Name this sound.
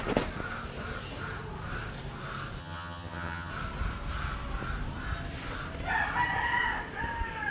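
rooster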